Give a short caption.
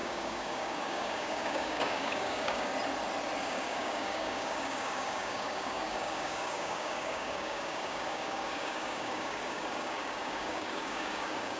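LL-306 (X500) robot vacuum cleaner running on a tiled floor.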